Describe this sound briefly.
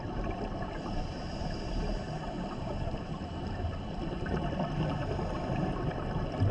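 Underwater sound of scuba divers' regulator exhaust bubbles, a dense gurgling rush.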